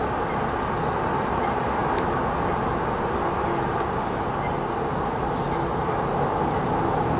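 Steady outdoor background noise, with faint high bird calls now and then.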